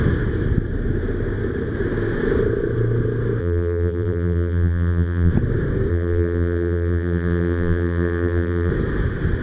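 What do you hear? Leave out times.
Motor scooter engine running while being ridden, with steady road noise.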